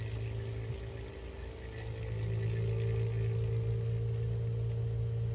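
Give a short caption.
Electric pump of an ink-filling machine running with a steady hum, drawing the air out of an ink cartridge before it is filled.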